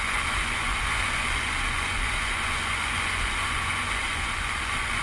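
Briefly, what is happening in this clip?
A Suzuki four-wheel drive driving along hard beach sand: a steady rush of wind over the vehicle-mounted camera with the engine's low drone beneath.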